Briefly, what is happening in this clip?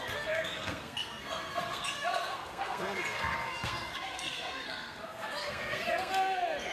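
Live basketball game echoing in a large gymnasium: a ball bouncing on the hardwood floor under the shouts and chatter of players and spectators.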